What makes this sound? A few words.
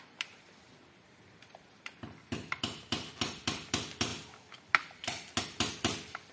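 electric screwdriver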